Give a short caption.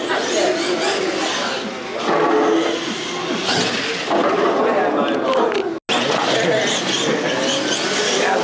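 Indistinct chatter of many people in a large hall, over the running of electric Clod Buster-type RC monster trucks driving the course.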